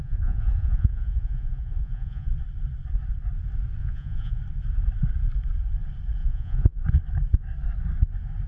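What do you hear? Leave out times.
Wind buffeting the microphone of a GoPro Hero 3 on a snowkiter's pole while he rides on skis across snow.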